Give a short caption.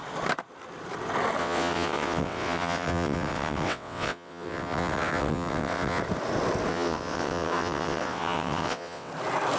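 Skateboard wheels rolling over rough asphalt, with a few sharp clacks of the board hitting the ground along the way.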